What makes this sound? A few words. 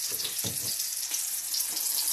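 frying pan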